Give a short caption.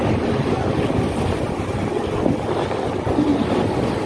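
Wind buffeting the microphone in a steady rumbling haze, with faint distant voices now and then.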